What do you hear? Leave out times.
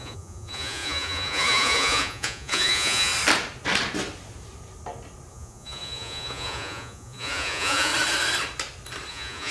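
A power tool running steadily.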